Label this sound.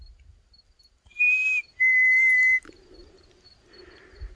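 whistling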